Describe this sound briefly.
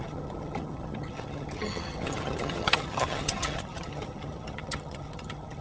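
Steady low rumble of a car's engine and tyres heard inside the moving car's cabin, with scattered small clicks and knocks.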